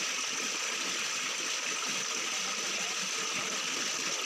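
A small stream running over rocks, a steady rush of water.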